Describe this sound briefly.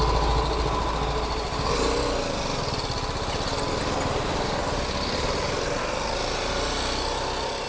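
BMW G 310 GS's 313 cc single-cylinder engine pulling away and riding.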